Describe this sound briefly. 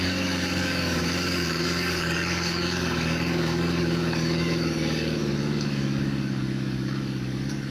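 Engine of a self-propelled crop sprayer running steadily as it drives over the field, growing louder as it approaches.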